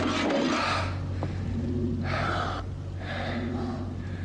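A person breathing hard after exertion: a few heavy, gasping breaths, the strongest at the start, over a steady low hum.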